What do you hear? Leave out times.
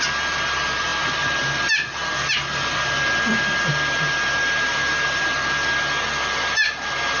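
A hair dryer blowing steadily with a high whine, drying a fluffy white puppy's fur.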